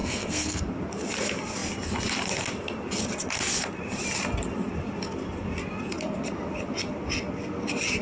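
Hands handling small cosmetic packaging: faint, irregular rustles and clicks, the sharpest a little under three and a half seconds in.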